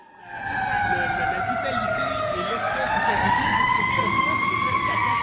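Emergency-vehicle siren in a slow wail, starting about half a second in, falling in pitch and then rising again, with a low rumble underneath.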